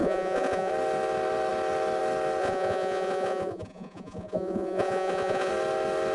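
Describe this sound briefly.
A train's chime whistle sounding two long blasts, a short one and a long one.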